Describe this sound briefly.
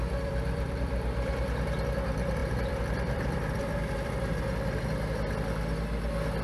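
Compact construction equipment engines running steadily: a skid steer and a small tracked mini loader.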